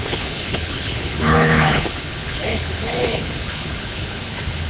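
A single short, loud call on one steady pitch, lasting about half a second, about one and a half seconds in. Fainter calls that rise and fall in pitch follow.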